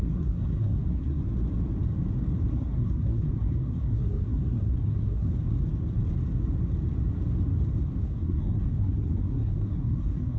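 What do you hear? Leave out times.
Cabin noise of a Boeing 737-900 on its takeoff roll, heard from a window seat over the wing: its CFM56 engines at takeoff thrust and the wheels on the runway make a heavy, steady low rumble. A faint steady whine sits above it.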